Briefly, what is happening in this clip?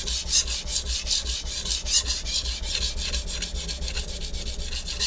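HAP40 steel knife blade drawn in rapid, rhythmic back-and-forth strokes across a coarse 120-grit Shapton Glass whetstone: gritty steel-on-stone scraping while sharpening the edge. The stone has been freshly flattened with a 140-grit diamond plate, and its surface still feels rough.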